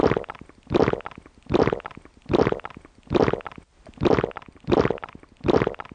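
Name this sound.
gulping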